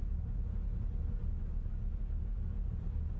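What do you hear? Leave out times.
Steady low rumble of a car ferry's engines and propeller wash, heard from the stern deck as the ship gets under way.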